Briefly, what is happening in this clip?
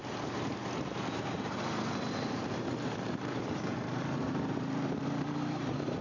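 Motorcycle engines running steadily on the move, with wind noise and engine pitch drifting slightly.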